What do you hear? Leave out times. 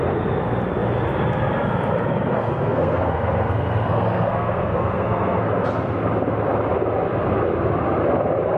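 Low formation flypast of a Lockheed Martin HC-130J Combat King II with HH-60G Pave Hawk helicopters.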